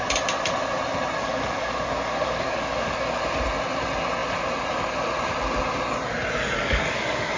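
Handheld gas torch burning with a steady hiss as its flame scorches a wooden board; the hiss turns brighter about five and a half seconds in. A few sharp clicks come near the start.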